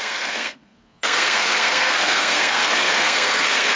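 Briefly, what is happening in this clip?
Dyson Airwrap blowing air, a steady hiss of airflow.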